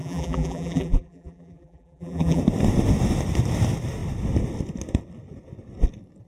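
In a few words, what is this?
plastic bag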